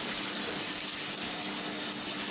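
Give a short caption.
Kittens scampering and pouncing on a wooden floor.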